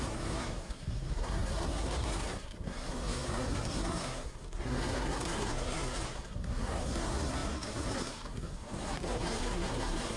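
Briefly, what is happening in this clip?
Skis running down a groomed piste.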